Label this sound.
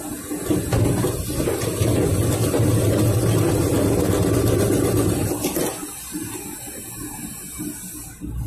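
sewing machine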